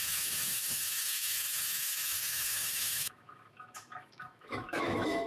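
Kitchen tap running cold water over cooked rice vermicelli noodles in a stainless-steel mesh colander, a steady rush that cuts off suddenly about three seconds in. A few faint knocks and a short louder handling sound follow.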